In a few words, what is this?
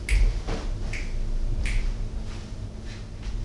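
clicks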